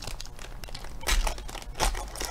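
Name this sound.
foil wrapper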